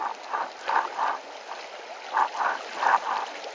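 Choppy water of a fast, shallow river riffle rushing and splashing around an inflatable packraft, with short splashes coming in quick pairs over a steady hiss of water.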